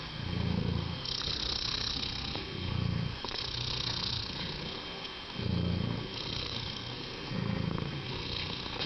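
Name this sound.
cat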